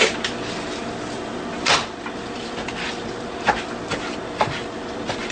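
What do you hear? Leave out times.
Knife and raw beef brisket knocking on a wooden cutting board as the meat is trimmed and cut by hand: scattered knocks and thuds.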